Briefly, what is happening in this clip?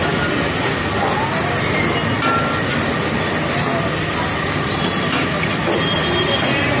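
Metal spatula scraping and tapping against a frying pan as an omelette is turned and folded.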